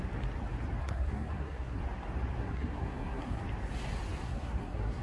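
Steady city street traffic rumble, with a short hiss about three and a half seconds in.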